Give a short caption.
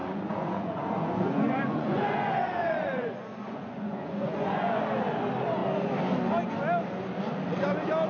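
Several banger-racing cars' engines revving hard under wheelspin, with tyres screeching, a dense mix of pitches rising and falling over each other.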